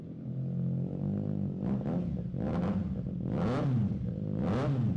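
Triumph Trident 660 inline-three engine idling through an aftermarket exhaust, then revved in several short throttle blips from about two seconds in, the last two the highest.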